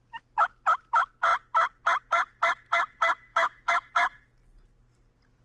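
Turkey call imitating a hen: a loud series of about a dozen evenly spaced yelps, roughly three a second, then it stops, calling to gobblers that are not answering.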